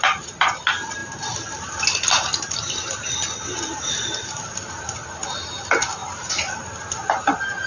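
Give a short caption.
Wooden spoon scraping and tapping against a steel bowl and a clay pot as curd is scraped out and stirred in: irregular light clicks and knocks.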